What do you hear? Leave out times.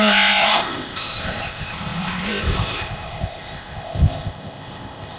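Motocross dirt bike engine revving up and down through its gears as the bike rides around a dirt track, in four loud runs with the engine fading between them.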